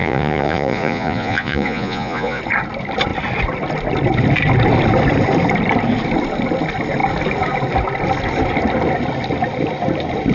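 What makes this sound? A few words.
scuba bubbles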